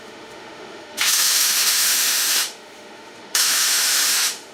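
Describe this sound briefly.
MIG welder arc crackling as a steel repair panel is welded into a van's wheel arch.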